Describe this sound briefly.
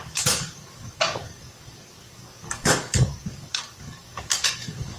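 Nerf blasters going off and foam darts knocking against things: a scattered run of sharp clicks and light knocks.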